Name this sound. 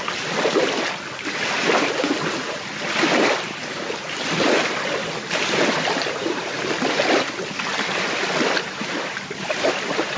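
water lapping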